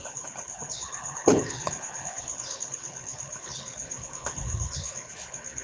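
A cricket chirping steadily in rapid, even pulses, with a few light knocks of things being handled on a table; the loudest knock comes about one and a half seconds in.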